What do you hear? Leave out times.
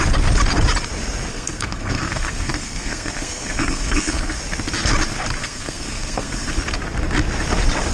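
Mountain bike descending a dry dirt and gravel trail at speed.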